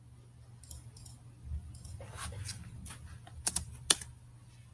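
Computer keyboard typing and mouse clicks: a scattering of irregular key and button clicks, the sharpest two about three and a half seconds in, over a steady low electrical hum.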